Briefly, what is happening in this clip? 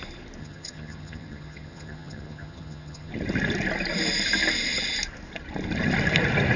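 Scuba diver breathing through a regulator.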